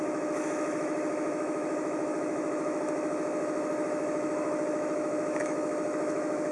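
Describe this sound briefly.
EF66 DC electric locomotive standing still with its cooling blowers running.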